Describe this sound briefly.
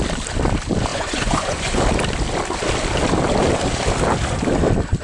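Mountain bike tyres splashing and churning through flooded, muddy ruts, with wind buffeting the microphone.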